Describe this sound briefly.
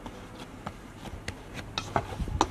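Hands kneading a soft samosa dough in a stainless steel bowl.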